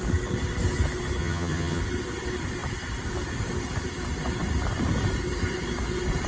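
Passenger carriage of a steam-hauled train rolling along the track: a steady rumble of wheels on rails, with a few light clicks from the rail joints.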